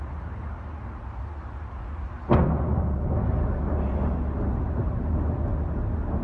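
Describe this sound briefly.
Distant cruise-missile explosion.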